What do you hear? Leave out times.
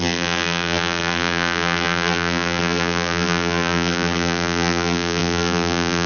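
Crepe batter sizzling as it is ladled into a hot buttered nonstick frying pan.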